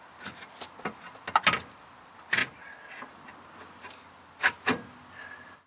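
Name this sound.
steering rack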